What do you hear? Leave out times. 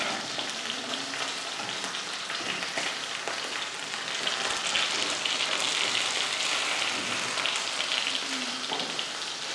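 Fish frying in hot oil in a pan over a gas burner: a steady sizzle.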